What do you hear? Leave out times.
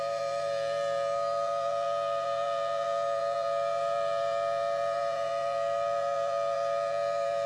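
Federal Thunderbolt 1003 civil-defense siren sounding a steady alert tone, a chord of several pitches held without rising or falling. Because its rotator is broken, the horn stays fixed in one direction rather than sweeping, so the sound does not wax and wane.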